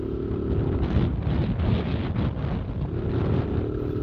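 Motorcycle engine running at a steady note while riding, under heavy wind noise on the camera's microphone. The engine tone drops away for about two seconds in the middle, then comes back.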